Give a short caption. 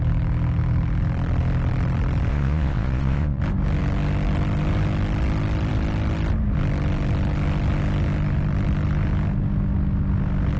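2020 Honda Africa Twin Adventure Sports' 1084 cc parallel-twin engine running hard under acceleration at highway speed, with wind rushing over the microphone.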